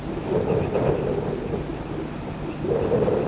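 A low, rumbling sound like distant thunder that swells about half a second in and again near the end.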